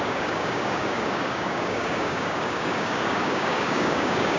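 Ocean surf washing and breaking over a rock ledge: a steady rushing of water that swells slightly near the end.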